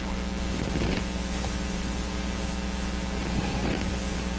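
Steady low hum of room tone, with two faint brief noises, one about a second in and one near the end.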